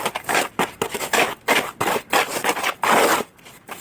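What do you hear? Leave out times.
Small pointed trowel scraping and scooping through a cement-and-sand mix in a metal basin, in quick repeated strokes.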